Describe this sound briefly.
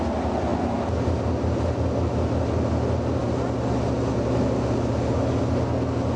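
Patrol vessel's diesel engines running under way as a steady low drone, with the churn of propeller wash along the hull.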